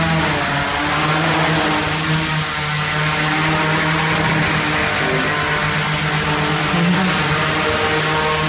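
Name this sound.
quadcopter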